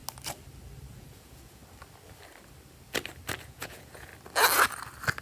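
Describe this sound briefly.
Pink slime pulled from a plastic toy-shaped container and stretched by hand, with sticky crackling, snapping and popping.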